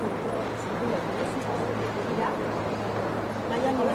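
Indistinct voices of people talking nearby over a steady low hum.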